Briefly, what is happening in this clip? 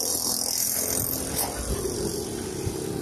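Busy city street traffic.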